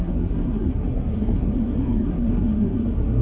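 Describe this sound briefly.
Car driving on a country road, heard from inside the cabin: a steady low rumble of engine and tyre noise, broken by scattered short knocks and rattles as the car rolls over a cracked, patched road surface.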